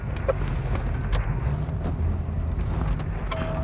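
Patrol car engine and road noise heard from inside the cabin as a steady low rumble, with a few sharp clicks in the first second and a half. A steady high tone starts near the end.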